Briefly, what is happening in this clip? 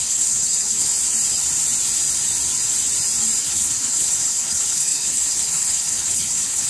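Gas-fired smelting furnace burner running steadily with a low rumble.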